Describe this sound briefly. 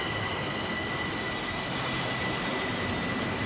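Kaohsiung MRT electric train pulling into an elevated station and braking.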